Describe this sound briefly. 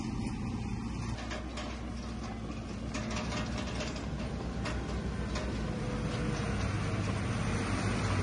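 Diesel engine of heavy earthmoving machinery running steadily with a low drone.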